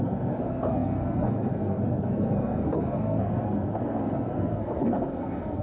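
A vehicle running steadily, with a sharp click about two and a half seconds in and a few lighter knocks or rattles.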